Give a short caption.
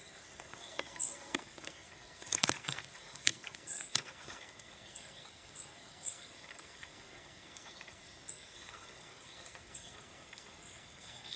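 Iriomote tits calling: many short, high chirps and call notes.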